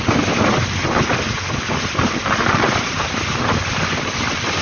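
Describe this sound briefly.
Wind buffeting the microphone on a moving ferry's open deck, with the ferry's wake rushing.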